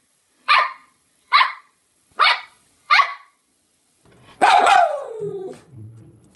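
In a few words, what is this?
dog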